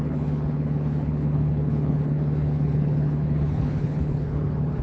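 An engine's steady low drone, easing off a little near the end.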